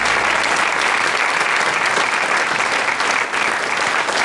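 Studio audience applauding, dense steady clapping that thins a little near the end.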